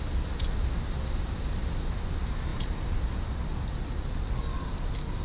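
A dunnock pecking seed from a plastic feeder tray, giving a few sharp clicks over a steady low rumble.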